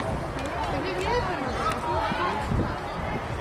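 Players' voices shouting and calling to each other during a small-sided football match, with scattered sharp knocks.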